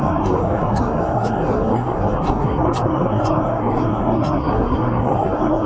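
Airliner cabin noise: a steady, even rumble of jet engines and airflow.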